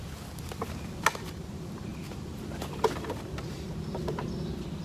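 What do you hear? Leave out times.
Steady low outdoor rumble with a few short, sharp clicks.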